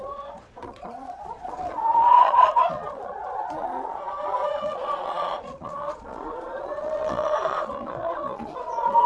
Hintermeilingen, Waldbrunn (Westerwald), Deutschland - hen house
hen house sounds, they will be broilers soon...
(Sony PCM D50)